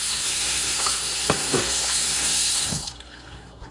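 Kitchen faucet running into a plastic bowl in a stainless steel sink as it is rinsed out, a steady splashing that stops when the tap is shut off about three seconds in. A couple of light knocks are heard while the water runs.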